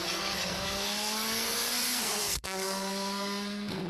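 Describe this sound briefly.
Rally car engine at high revs.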